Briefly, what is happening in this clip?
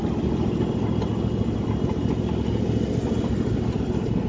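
Riding-scale miniature train running along its track: a steady rumble from the running gear and drive.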